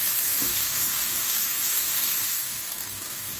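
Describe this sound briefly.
Chicken breast pieces sizzling as they fry in hot oil in a nonstick frying pan. The sizzle grows louder as more pieces go in, and a few knocks against the pan stand out above it.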